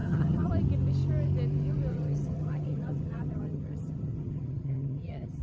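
A motor vehicle engine running close by with a steady low hum that slowly fades, under a woman's speech.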